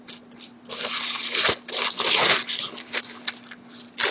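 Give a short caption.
Taco Bell burrito paper wrappers being torn and crumpled off by hand.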